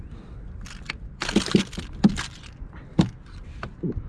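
A string of irregular sharp knocks and clicks as a freshly landed trout and a landing net are handled on a plastic kayak deck, the lure's hooks snagged in the net mesh.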